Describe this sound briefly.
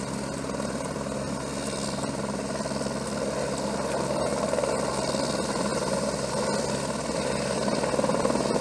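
Firefighting helicopter's rotor and turbine running steadily as it flies and hovers low over a river to fill its water bucket.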